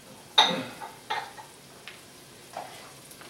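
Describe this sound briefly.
Wooden spoon knocking against a stainless steel pot while stirring chopped onion frying in oil.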